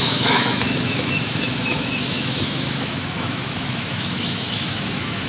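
Outdoor background noise: a steady low rumble with a few faint, thin high chirps in the first couple of seconds.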